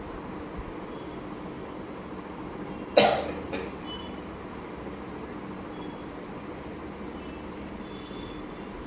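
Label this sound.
room noise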